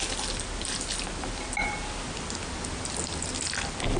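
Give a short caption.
Chopsticks mixing cooked Neoguri ramen noodles with an oil-and-soy sauce in a glass bowl: irregular wet swishing in bursts, with clicks and a few short clinks of the chopsticks against the glass.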